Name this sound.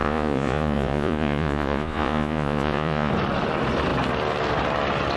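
airplane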